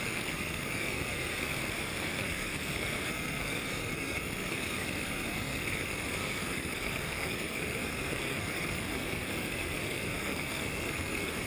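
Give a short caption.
Helicopter in flight: a steady, unchanging engine and rotor noise picked up by an onboard camera.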